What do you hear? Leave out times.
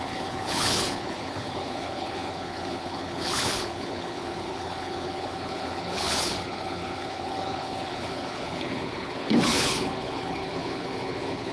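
A Mimaki 3042 HG UV-LED flatbed printer printing.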